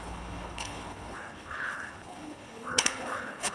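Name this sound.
plastic parts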